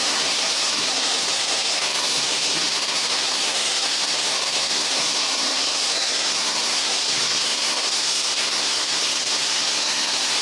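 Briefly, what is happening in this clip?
Loud, steady rushing hiss of machinery running in a factory hall, unchanging in level throughout.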